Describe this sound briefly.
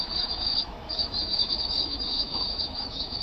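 Insect chirring.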